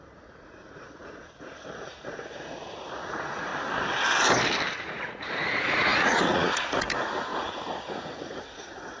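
A brushless electric 1/8-scale RC monster truck passing close by on gravel, its motor whine and tyre noise swelling and fading. It peaks just after four seconds in and again around six seconds in, with a rising and falling pitch on the second pass and a couple of sharp clicks just before it fades away.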